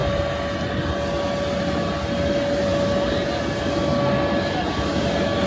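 Electric blower fans keeping giant inflatable sculptures up, running with a steady hum and a constant whine, over a low rumble.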